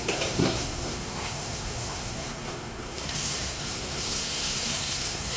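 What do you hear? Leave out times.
Abalone in the shell sizzling on a steel teppanyaki griddle, with metal spatulas scraping and clicking against the plate throughout.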